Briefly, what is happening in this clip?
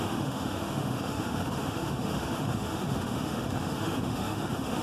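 Supercharged V8 engine of a mini modified pulling tractor, running at a steady idle through short open headers on its first fire-up. The sound is loud and even, with no revving.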